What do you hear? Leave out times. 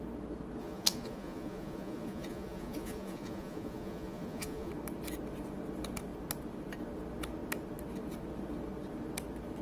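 Small slide switches on a JYETech oscilloscope board clicked by hand.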